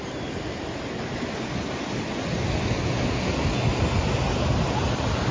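Ocean surf washing and breaking on a sandy beach, with a low wind rumble on the microphone, getting louder about halfway through.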